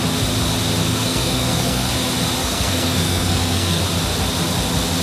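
Vertical wind tunnel for indoor skydiving running at flying speed: a steady, loud rush of air from its fans, with a low hum underneath.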